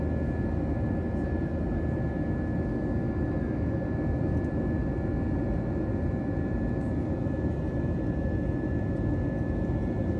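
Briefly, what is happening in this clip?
Cabin noise by the window of an Airbus A320 climbing out after takeoff: the steady rush of airflow and its IAE V2500 turbofan engines, with several steady whining tones over it.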